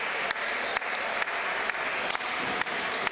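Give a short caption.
Badminton play in a large hall: sharp racket hits on the shuttlecock and short shoe squeaks on the court, over a steady din of hall noise and distant voices.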